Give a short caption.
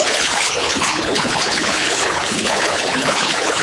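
Water trickling and splashing: a steady, dense wash of small splashes.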